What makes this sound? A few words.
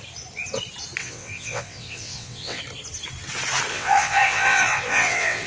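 rooster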